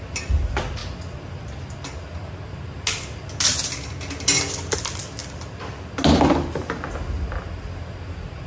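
Clatter of a bicycle wheel being handled: a few sharp metallic clicks and knocks, the loudest about two-thirds of the way through.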